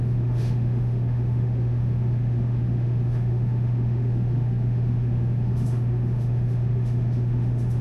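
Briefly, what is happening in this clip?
Steady low hum with a light hiss, unchanging throughout: the room's background noise, with no voice over it.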